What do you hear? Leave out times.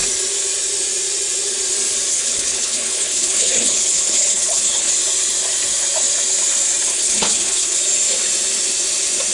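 Kitchen faucet running steadily into a stainless-steel sink, the stream splashing over dishes held under it as they are hand-washed.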